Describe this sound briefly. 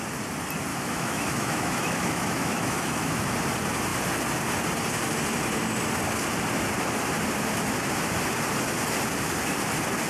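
Small waves washing against a rocky shore: a steady, even rush of surf.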